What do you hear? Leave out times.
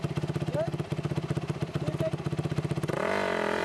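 Honda motocross bike engine idling steadily.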